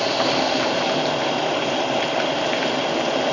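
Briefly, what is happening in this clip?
Pot of water at a rolling boil with a dozen eggs in it on a gas stove: steady bubbling with a faint even hum underneath.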